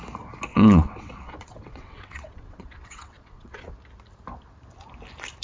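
A man chewing a mouthful of pizza, with faint wet smacks and clicks of the mouth. About half a second in comes one short, loud hummed "mm" through closed lips, the loudest sound.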